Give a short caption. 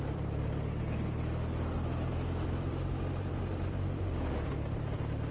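Motorcycle engine running steadily under a constant rushing noise from wind and road.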